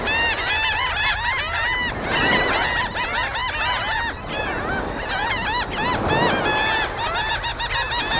Delaware Bay location (Fortescue, NJ); a sectioned off (protected)beach area for birds migrating up the eastern coast of the USA.
22 May 2017, ~17:00